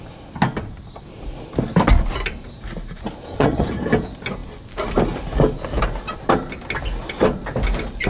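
Irregular metal clinks and knocks as a 9/16-inch socket and a long wrench handle are fitted onto a riding mower's blade bolt under the steel deck.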